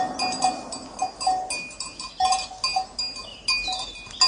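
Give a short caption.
Metal livestock bells on grazing animals clanking irregularly, several bells ringing at different pitches as the animals move.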